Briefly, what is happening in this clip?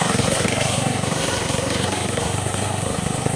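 Gas walk-behind push lawn mower engine running steadily while cutting grass, its level and tone shifting abruptly a few times.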